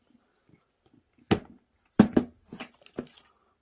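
A few sharp clicks and knocks of a plastic power-tool battery housing being handled and test-fitted, the loudest a little over two seconds in.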